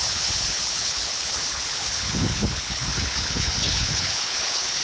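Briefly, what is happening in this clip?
Fast-flowing floodwater rushing across a road, a loud steady rush.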